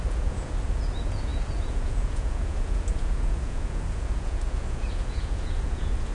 Little rain, birds et siren
Field-recording, Rain